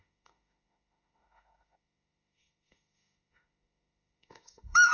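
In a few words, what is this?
plastic cup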